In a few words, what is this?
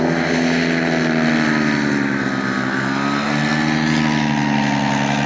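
paramotor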